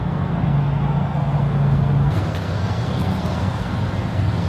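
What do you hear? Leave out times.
A motor vehicle engine running steadily.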